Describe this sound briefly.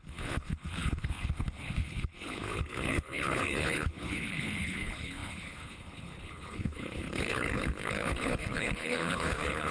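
250 cc motocross bike engine, heard from the rider's helmet, revving up and down over and over as the rider works the throttle around the track, with frequent sharp knocks and brief dropouts.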